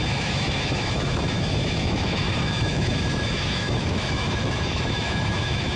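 F-22 Raptor's twin jet engines whining steadily at low power as it taxis past: an even, high whine of several steady tones over a rushing noise.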